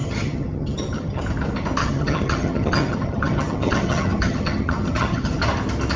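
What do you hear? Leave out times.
Rapid, irregular metal clicking and clinking as hitch hardware on a Turtleback Getaway trailer's tongue is worked by hand while the trailer is readied for towing.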